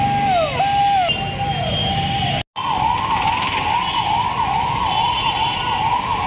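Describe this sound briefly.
Ambulance siren.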